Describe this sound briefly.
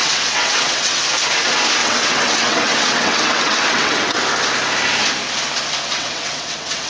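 Wood sawdust machine, a belt-driven crusher, grinding wood into sawdust.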